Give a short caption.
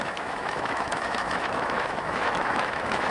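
Trek 4900 mountain bike rolling over a gravel forest road: a steady crunch of tyres on gravel and the bike's rattle, picked up by a camera mounted on the bike.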